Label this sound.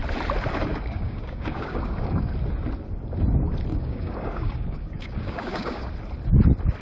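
water splashing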